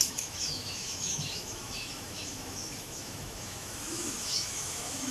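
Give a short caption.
Small thread clippers snipping stitches to open a seam edge on a cotton garment piece.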